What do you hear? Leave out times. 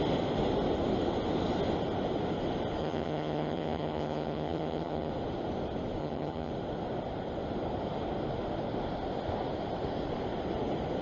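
Ocean swell surging and breaking white over a rock ledge, in a steady wash that swells and fades.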